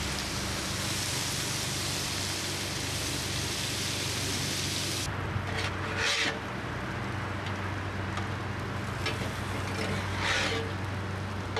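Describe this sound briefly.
Thin-sliced steak sizzling on a very hot skillet, a steady hiss over a low hum.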